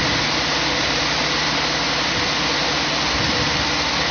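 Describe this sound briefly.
Steady low hiss with a faint electrical hum from the ship's open commentary audio line.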